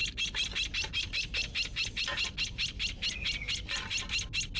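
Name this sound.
munia chick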